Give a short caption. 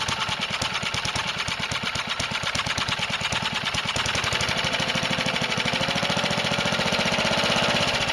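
A 1981 lawnmower's small engine running with no gasoline, fed only by raw gas from a hand torch held at the air intake; its speed rises and sags unevenly because the torch cannot supply enough fuel for full throttle.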